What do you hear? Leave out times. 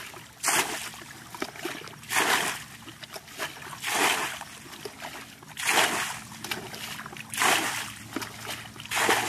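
Muddy ditch water being bailed with a plastic bucket.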